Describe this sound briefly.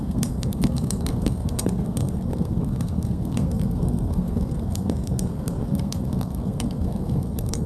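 Wood campfire of split sticks stacked in a teepee, burning briskly: a steady low rush of flame with frequent sharp crackles and pops.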